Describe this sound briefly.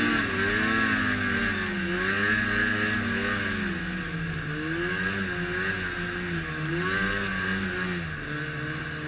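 Arctic Cat snowmobile engine running under way, its pitch rising and falling again and again with the throttle, with a steady high whine alongside.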